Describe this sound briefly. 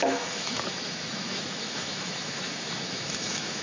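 Repeated chopping strikes.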